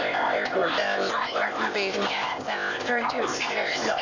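Several people talking at once in close, overlapping chatter.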